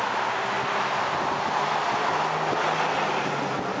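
Steady rushing background noise with a faint, even, engine-like hum underneath.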